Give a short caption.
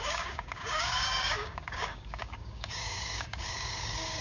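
Small electric gear motor of a homemade remote-control toy fire truck running with a steady whine.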